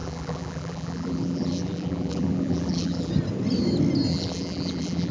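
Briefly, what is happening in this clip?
Outdoor ambience of birds chirping and calling.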